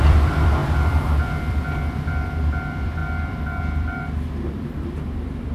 Fengzheng Rd., Shoufeng Township - Train traveling through
the sound of Train traveling through, Traffic Sound, Very hot weather
Zoom H2n MS+XY
Shoufeng Township, Hualien County, Taiwan, 28 August 2014, 12:39